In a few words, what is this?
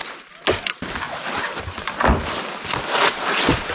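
branches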